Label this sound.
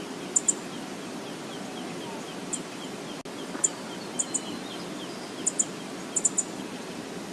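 river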